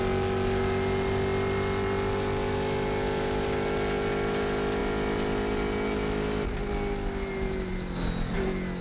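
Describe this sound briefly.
Pratt & Miller Cadillac CTS-V-R race car engine heard from inside the cockpit, accelerating hard through four upshifts: the pitch climbs and drops back at each shift.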